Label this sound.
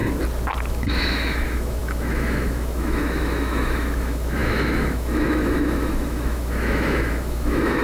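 breathing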